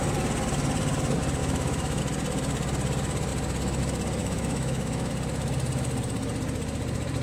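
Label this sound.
lawn mower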